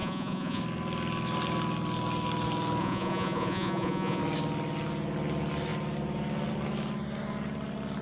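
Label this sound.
engine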